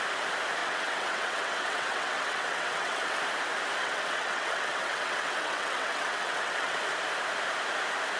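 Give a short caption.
Heavy rain pouring steadily onto banana plants and trees, an even, unbroken hiss of falling water.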